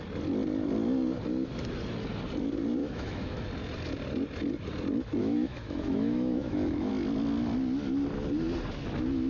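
Dirt bike engine revving up and down over and over as the throttle is opened and closed, with a few knocks through it.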